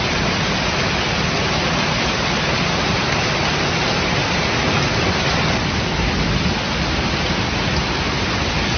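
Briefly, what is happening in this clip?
Steady rain falling on a lawn and garden shrubs.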